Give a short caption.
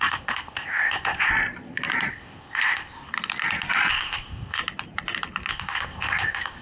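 Rapid plastic clicking of a toy car's two-button wired controller as its buttons are pressed over and over.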